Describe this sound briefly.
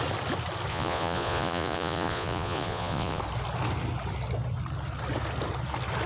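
Sea water lapping and sloshing against the pier, over a steady low rumble.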